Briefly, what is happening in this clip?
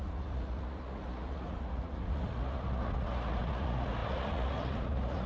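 Road traffic: cars driving past with engine and tyre noise over a steady low rumble.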